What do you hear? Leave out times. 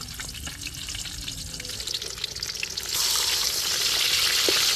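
Eggs frying in hot oil inside bell pepper rings in a wok.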